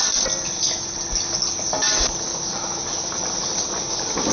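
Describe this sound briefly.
Metal spatula stirring and scraping in a steel wok.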